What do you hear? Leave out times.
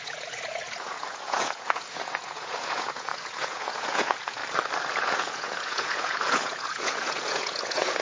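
Shallow garden brook trickling and babbling over gravel, pebbles and slate stones.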